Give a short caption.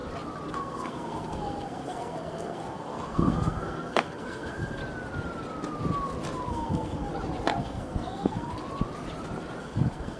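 An emergency vehicle's siren on a slow wail.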